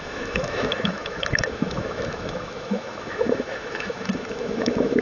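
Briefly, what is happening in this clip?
Underwater ambience through a submerged camera: muffled water movement with scattered small clicks and crackles.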